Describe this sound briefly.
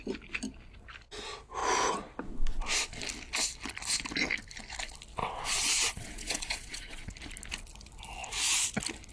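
Close-miked slurping and chewing of spicy stir-fried instant noodles (Buldak fire noodles): quick wet slurps and chewing, one after another at an irregular pace.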